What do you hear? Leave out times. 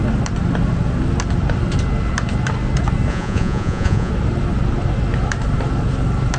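Night-market ambience: a steady low rumble with a faint constant whine, scattered sharp clicks and clatter throughout, and faint voices now and then.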